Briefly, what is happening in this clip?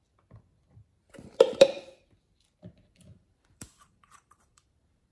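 Slime and clay being squeezed and pressed by hand.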